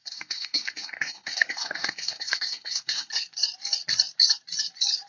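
Wire whisk beating a thick yogurt marinade in a metal pot: quick, regular clicks of the wires striking the pot's sides, about six a second.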